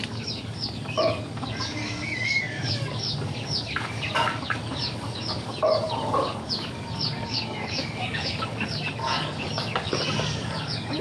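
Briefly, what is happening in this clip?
Backyard chickens and ducklings.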